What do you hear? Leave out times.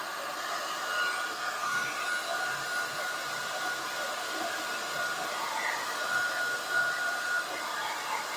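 Electric hair dryer blowing steadily over a wet watercolour painting to dry the paint.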